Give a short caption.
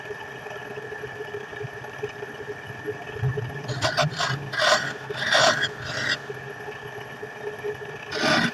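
A wood lathe runs with a steady hum while a hand tool is worked against the spinning wooden lamp base, giving bouts of rasping scrapes.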